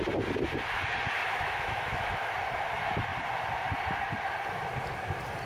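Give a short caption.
Electric locomotive BB 7409 hauling a rake of passenger coaches past at speed. Rail noise and a steady high whine build as the train approaches.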